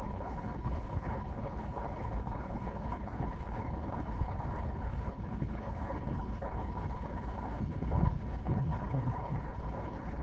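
Movable harbour footbridge in motion: its drive machinery gives a steady low rumble with a steady high tone over it, swelling a little louder a couple of times near the end.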